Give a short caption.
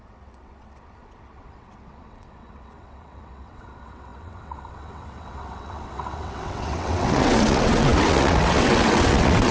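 Express train hauled by a WAP-7 electric locomotive passing close at high speed. A rumble builds as it approaches.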